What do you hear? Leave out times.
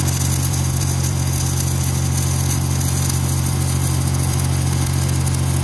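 Engine-driven welding machine running steadily.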